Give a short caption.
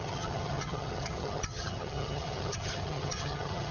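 Metal spatula stirring and scraping on a large flat iron griddle, with irregular sharp clicks and scrapes as beef tripe fries and sizzles in oil. A steady low rumble like street traffic runs underneath.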